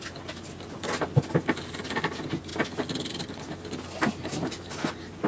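Small metal nuts being threaded by hand and with a nut driver onto the screws that hold a motor to a plywood mount: scattered light clicks and scrapes of metal against metal and wood.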